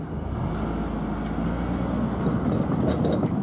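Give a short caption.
Cars driving slowly over a railway level crossing one after another, engines swelling and fading as each passes, with a few short knocks from tyres going over the rails.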